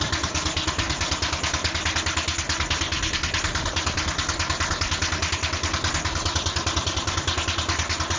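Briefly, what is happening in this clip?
Miniature steam traction engine driving on the road under steam, its exhaust beats chuffing in a steady, even rhythm.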